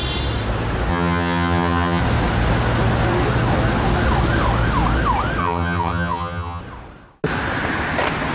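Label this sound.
siren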